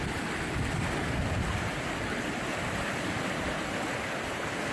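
Creek swollen with overnight rain and close to overflowing, its fast brown current rushing in a steady, even wash.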